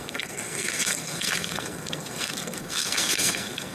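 Pony eating grain from a feed tub: irregular crunching and rustling as her muzzle works through the feed, in clusters about a second in and around three seconds in.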